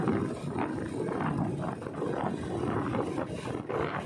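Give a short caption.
Motorcycle running at road speed, its engine rumble mixed with steady wind buffeting on the microphone.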